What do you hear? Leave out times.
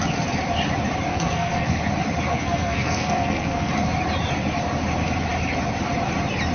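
Steady mechanical drone with a constant hum inside an enclosed broiler house, with faint, scattered short calls from the broiler chickens on the floor.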